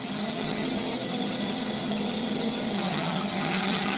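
A grid of motocross bike engines revving together at the start line, one held steady at high revs through the middle, then several engines changing pitch about three seconds in.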